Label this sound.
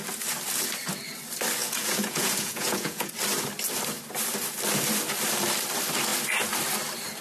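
scraping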